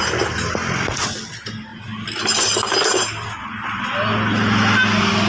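The 2005 Toyota Prius's 1.5-litre four-cylinder petrol engine running with the hood open, a steady hum that grows louder from about four seconds in. A few light knocks and some rustling in the first three seconds.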